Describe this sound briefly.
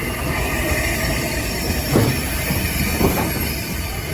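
Steam train in motion: hissing steam over the clanks and beats of the locomotive and its carriages on the rails.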